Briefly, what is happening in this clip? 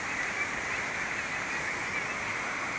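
Steady, even rush of water pouring over rock ledges in a small rocky cascade.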